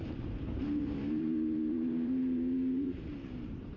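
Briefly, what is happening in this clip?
Off-road vehicle engine running at steady revs under throttle over a low rumble.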